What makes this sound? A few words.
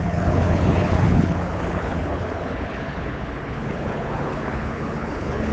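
wind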